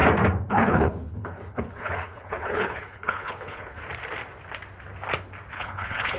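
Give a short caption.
Handling noises.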